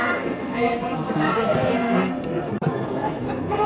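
Many people talking and calling out over one another, no single voice standing out: spectator and touchline chatter at a football match.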